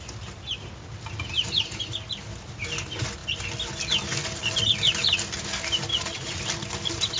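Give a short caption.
Brood of baby chicks and quail chicks peeping: many short, high peeps over a steady low hum.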